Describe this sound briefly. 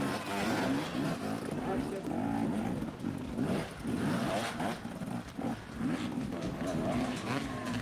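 Several enduro dirt bikes revving hard, their engines rising and falling in pitch over and over as they climb obstacles.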